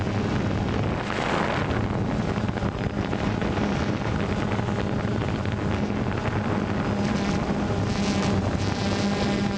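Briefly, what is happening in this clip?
DJI Phantom 2 quadcopter's electric motors and propellers spinning up for takeoff.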